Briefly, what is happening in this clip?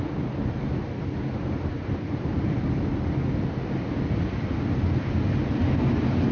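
PKP Intercity passenger train passing close by, its wheels rumbling steadily on the rails.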